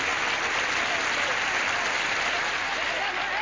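Studio audience applauding, a steady clapping throughout; voices start to come through near the end.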